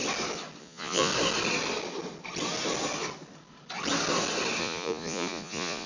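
Arrma Kraton 8S electric RC truck driven hard on dirt: its brushless motor whines up in three throttle bursts while the tyres spray loose dirt, the whine rising in pitch as it accelerates.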